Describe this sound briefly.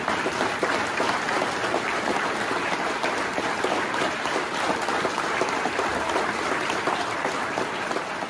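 Audience applauding.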